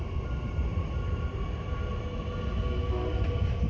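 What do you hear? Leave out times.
Metra Electric bilevel electric multiple-unit train moving along the platform, with a low rumble of wheels on rail and a steady whine.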